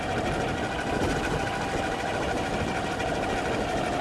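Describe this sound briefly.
Steady mechanical whine over wind and rolling noise while riding a bicycle along a paved path.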